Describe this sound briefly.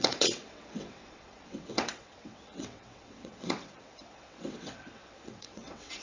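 Light, scattered clicks and taps of a block of polymer clay being worked by hand on a cutting mat, as sliced pieces are broken off.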